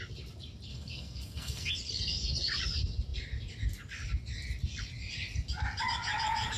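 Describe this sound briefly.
Many small birds chirping and twittering almost continuously in an aviary.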